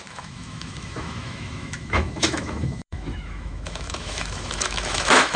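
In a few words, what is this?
bursting glove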